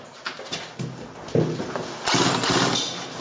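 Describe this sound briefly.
Airsoft guns firing in an empty concrete room.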